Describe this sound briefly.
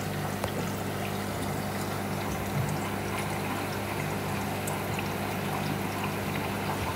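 Aquarium filter running: a steady motor hum with water continuously trickling and pouring into the tank.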